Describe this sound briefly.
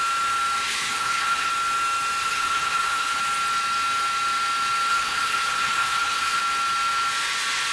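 Helicopter cabin noise in flight: a steady high-pitched whine over a constant rushing sound.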